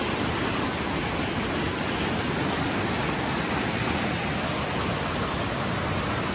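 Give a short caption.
River rapids: fast white water rushing over rocks and boulders in a steady, unbroken rush.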